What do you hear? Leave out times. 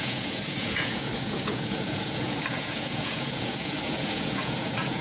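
Fried rice and shredded vegetables sizzling in a hot cast-iron skillet while being stirred and turned with a wooden spatula.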